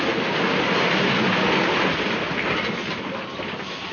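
A bucketful of wet concrete mix with gravel tipped into a column form and rushing and rattling down inside it. It starts suddenly and dies away after about three seconds.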